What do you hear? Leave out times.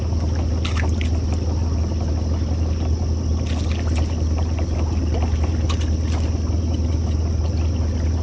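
Boat's outboard motor idling steadily as the boat creeps along a crab trotline, a constant low hum. Water trickles off the line, with scattered sharp clicks now and then.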